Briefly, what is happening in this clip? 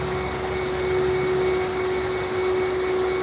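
Vacuum cleaner running steadily with a constant whine, used on a car's interior.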